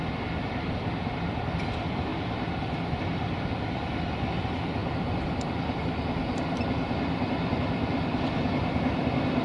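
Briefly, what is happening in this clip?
Diesel engine of an LDE1250 (class 040-DF) diesel-electric shunting locomotive running under power as the locomotive moves along the tracks.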